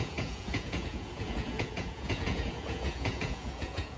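Shin-Keisei Line electric train running past and away, its wheels clacking over rail joints in a quick, uneven run of clicks above a steady low rumble.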